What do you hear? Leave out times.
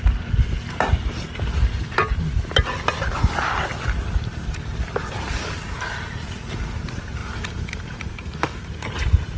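Metal ladle and spatula stirring chicken pieces frying in an aluminium pan.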